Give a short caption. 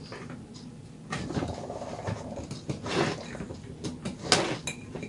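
A metal screw-on lid being twisted shut on a large glass jar of cut tobacco: faint scraping of the threads with a few sharp clicks as it tightens.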